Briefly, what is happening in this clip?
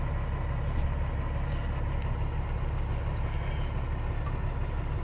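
Log truck's diesel engine droning steadily as heard from inside the cab while driving.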